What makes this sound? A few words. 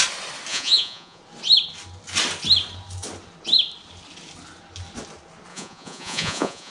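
bird, spade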